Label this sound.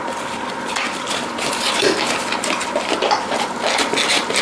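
handling noise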